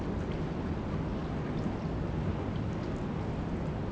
waters, as living structures, are in constant change. this is monstrous drone of dam